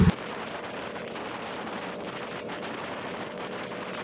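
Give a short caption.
A motorcycle engine running loud and steady at a standstill.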